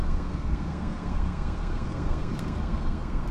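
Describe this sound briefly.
Portable generator engine running, a steady low mechanical drone, while it charges a power station that is also powering an air conditioner.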